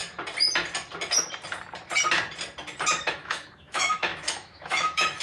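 Shop engine hoist being worked to lift a bare cast-iron V8 block onto a hanging scale: a run of short metallic squeaks and clicks, about two a second.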